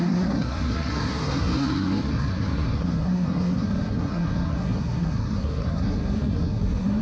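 Ducati Supersport S's 937 cc Testastretta L-twin under acceleration: the engine note climbs, drops sharply about half a second in as it shifts up, climbs again, then settles into steady running at an even pitch, with wind noise over it.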